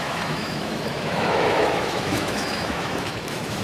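Steady outdoor ambience at night: an even hiss of noise with no clear single source.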